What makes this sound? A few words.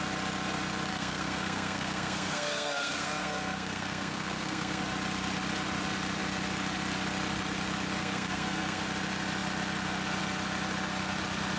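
chaff cutter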